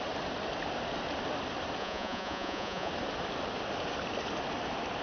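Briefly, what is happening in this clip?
Fast, muddy river rapids rushing over rocks: a steady, loud wash of water noise.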